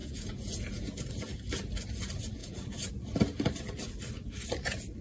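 Tarot cards being handled: soft, irregular rustling with light clicks and taps, a few sharper ones about three and a half seconds in.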